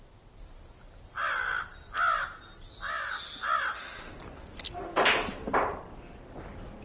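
Crow cawing four times in quick succession, each a harsh, arched call, followed by two louder, harsher sounds about five seconds in.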